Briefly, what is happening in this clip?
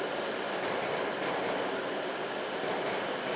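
E7-series Shinkansen train braking to a stop: the cars' rolling rumble fades as it slows, while a high, steady brake squeal grows louder.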